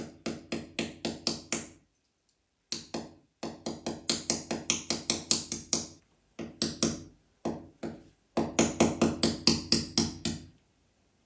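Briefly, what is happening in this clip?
Steel hammer tapping the nail of a small brass picture-hanger hook into a wall.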